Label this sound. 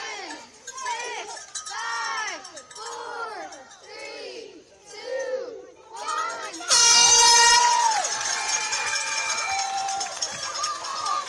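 start horn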